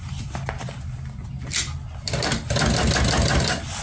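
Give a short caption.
Industrial sewing machine top-stitching a vinyl car-seat panel in three short runs of rapid needle strokes.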